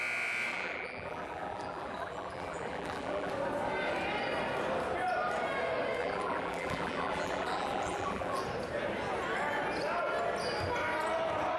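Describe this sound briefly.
Basketball being dribbled and sneakers on a hardwood gym floor under constant crowd chatter that echoes in the large hall.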